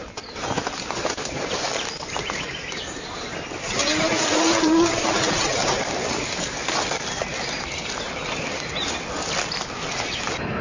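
Leaves, grass and twigs rustling and crackling as someone pushes through dense brush on foot, louder from about three and a half seconds in. A brief low steady tone is heard around four and a half seconds in.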